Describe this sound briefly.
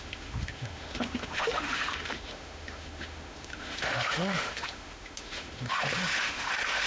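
Shallow ditch water splashing and sloshing in bursts as hands work through it to catch fish, with a quieter trickle between the splashes.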